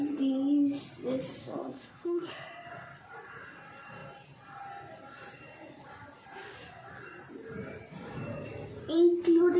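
A girl's voice in short held sounds near the start and again near the end, with brief rustling of clothes and a plastic carrier bag as garments are stuffed into it.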